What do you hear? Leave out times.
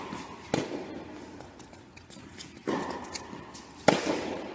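Tennis ball struck by rackets and bouncing on a hard indoor court during a rally: about five sharp pops, each ringing on in the echo of a large hall.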